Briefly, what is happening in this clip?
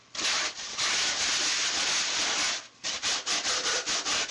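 60-grit sandpaper gloves rubbed hard over a Styrofoam block: loud, harsh scratchy sanding in quick back-and-forth strokes, with some longer unbroken stretches and a few brief pauses.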